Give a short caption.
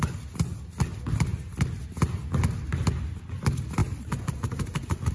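Basketballs wrapped in plastic bags being dribbled hard on a hardwood gym floor.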